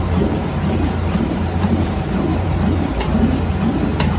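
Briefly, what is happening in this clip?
Sliced onions deep-frying in hot oil in a large aluminium pot, stirred with a metal ladle: a loud, steady sizzling crackle over a low steady hum.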